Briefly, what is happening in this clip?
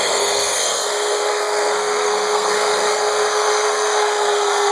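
CNC router spindle (a handheld wood router) whining at speed while cutting MDF with a 1/4" flat-end bit.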